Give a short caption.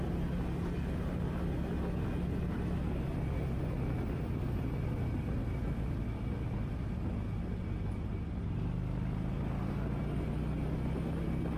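Harley-Davidson Sportster 883's air-cooled V-twin running on the road, a steady low engine note with wind noise on a helmet-mounted camera.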